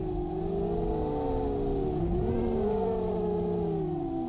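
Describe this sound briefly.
Four brushless motors on a 250-size FPV racing quadcopter with 5040 propellers, heard from the craft itself. Their whine stacks into several pitches that rise and fall together as the throttle changes.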